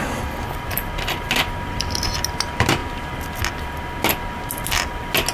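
Small metal binder clips being unclipped from a mesh stencil and handled: a scatter of light metallic clicks and clinks, irregularly spaced, about a dozen over several seconds.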